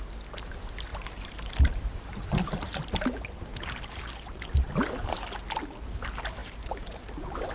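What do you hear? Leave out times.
Kayak paddling: the paddle blades dipping and dripping, with water trickling and lapping at the hull in an irregular patter.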